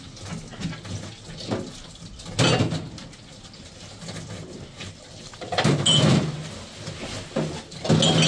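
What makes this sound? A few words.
dishes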